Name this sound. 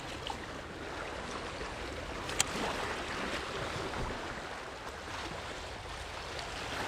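waves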